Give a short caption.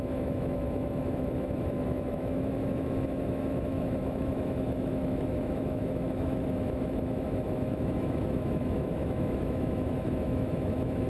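Snowmobile engine running at a steady cruising speed over a dense rushing noise of wind and track. The engine note sags a little early on.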